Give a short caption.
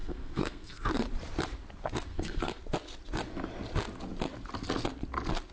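Shaved ice coated in passion fruit pulp being crunched and chewed: a dense, continuous run of sharp crunches.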